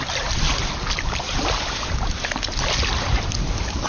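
Wind buffeting the microphone over shallow water lapping and sloshing, with small splashes as a caught vobla is put into a wire keepnet in the water; a louder splash at the very end.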